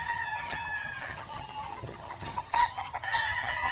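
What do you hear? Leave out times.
Several gamecock roosters crowing in turn, with clucking between the crows.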